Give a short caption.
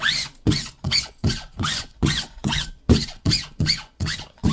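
Sticky lint roller rolled back and forth over a fabric mat.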